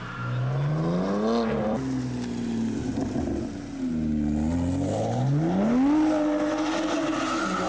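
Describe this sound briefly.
A car doing donuts.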